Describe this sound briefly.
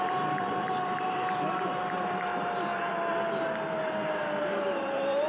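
A football commentator's long drawn-out goal cry.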